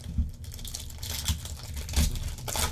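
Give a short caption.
Foil trading-card packs being torn open and crinkled by hand, in repeated rustling bursts, with a few soft thumps on the table between them.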